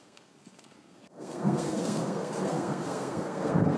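A faint first second, then from a cut about a second in a steady low rumble and rustle: wind buffeting the microphone outdoors.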